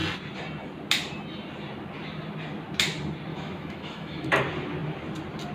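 Three sharp clicks from dog-grooming tools, about two seconds apart, then a few lighter ticks near the end, over a low steady hum.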